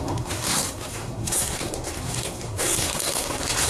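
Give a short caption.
Plastic packaging crinkling as a grey poly mailer bag and the clear plastic bag inside it are handled and opened.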